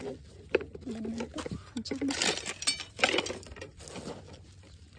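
Gloved hand digging through potting soil and dry plant debris in a pot, with rustling and scraping that is loudest about two and a half seconds in and a sharp click about half a second in. A voice makes a few short murmured sounds.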